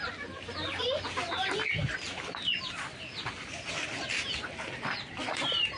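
Free-ranging laying hens clucking, with short scattered calls that rise and fall in pitch.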